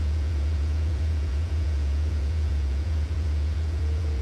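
Diesel engine of a standing SRT passenger train idling, a steady low rumble. Faint steady tones join in near the end.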